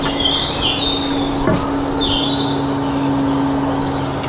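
Wild birds chirping in short calls, over a steady low hum, with one sharp click a little under two seconds in.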